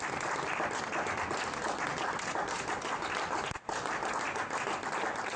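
Crowd applauding: many hands clapping in a dense, steady patter, with a short lull about three and a half seconds in.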